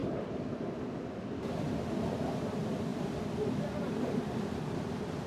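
The Rhine Falls' waterfall rushing, a steady loud roar of falling water, with wind buffeting the microphone.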